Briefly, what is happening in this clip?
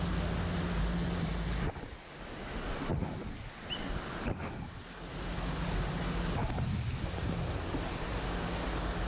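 Loud rushing, churning water of an artificial standing surf wave, with wind buffeting the microphone.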